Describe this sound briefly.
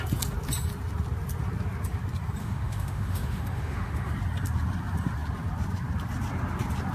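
Morgan gelding's hooves beating on soft arena dirt as he canters under a rider, a steady run of dull hoofbeats with a few sharper knocks.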